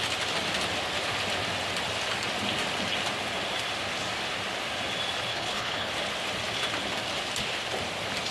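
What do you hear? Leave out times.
Heavy rain falling and splashing on surfaces.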